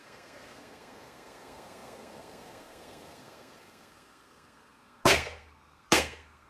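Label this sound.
gunshots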